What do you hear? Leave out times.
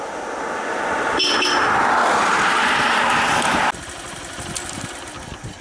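A road vehicle passing close by.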